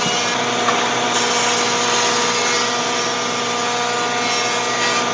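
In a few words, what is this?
workshop machinery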